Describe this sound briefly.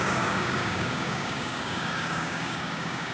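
Diesel engines of a John Deere 55 hp tractor and a Mahindra Arjun 555 tractor running under heavy load, hauling a trailer piled with sugarcane.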